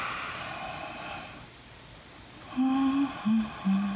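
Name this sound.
humming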